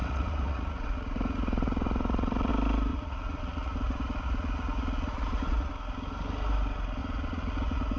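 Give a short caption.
Single-cylinder four-stroke Suzuki trail bike engine under way on a dirt track, the throttle opening and easing off by turns so the engine note rises and falls.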